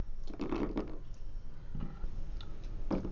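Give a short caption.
Small hand knife peeling garlic cloves and slitting green chillies, with scattered sharp clicks and taps of the blade and of pieces dropping into a clay bowl.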